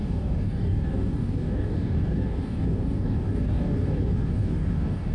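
Steady noise of a helicopter in flight, its engine and rotor heard from inside the cabin.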